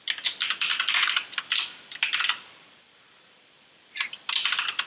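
Typing on a computer keyboard: quick runs of key clicks in two bursts, with a pause of about a second and a half between them, as a name is typed into a text field.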